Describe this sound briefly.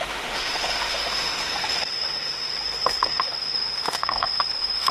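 Kitchen knife cutting winged beans and red cabbage on a wooden chopping board: sharp knocks at uneven intervals, with low rumbling in between.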